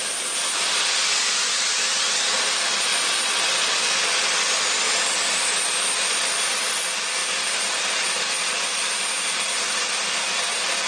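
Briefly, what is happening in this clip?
GE LM2500 aeroderivative gas turbine test cell.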